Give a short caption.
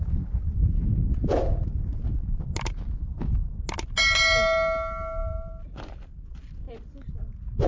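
Metal dishware clanking as it is handled: a few sharp knocks.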